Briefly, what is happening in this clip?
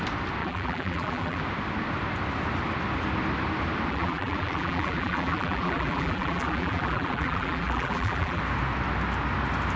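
Steady outdoor background hiss and rumble at an even level.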